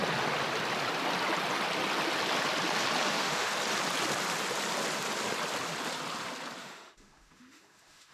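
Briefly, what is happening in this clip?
Small whitewater cascade rushing steadily over rock ledges.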